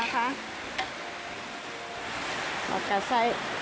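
Chicken and vegetables sizzling in a hot wok as they are stir-fried with a metal spatula, a steady hiss, with one sharp tap of the spatula against the wok about a second in.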